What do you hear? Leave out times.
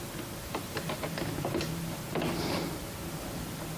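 Scattered light clicks and taps from hands working yarn into the plastic needles of an Addi Express knitting machine.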